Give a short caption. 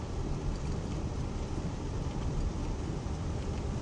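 Rain on a Chevrolet Tahoe, heard from inside the cabin as it drives through floodwater, mixed with the truck's low rumble.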